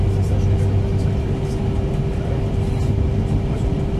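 Steady running noise inside a moving regional train: a low rumble of wheels on the track under a constant hum.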